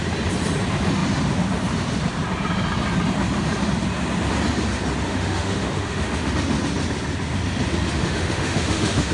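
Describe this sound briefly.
Freight cars of a mixed freight train rolling past close by: a steady, loud rumble of steel wheels on the rails with a clickety-clack of the wheels.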